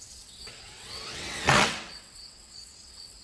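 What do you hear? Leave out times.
Cordless drill driving screws into wooden siding boards.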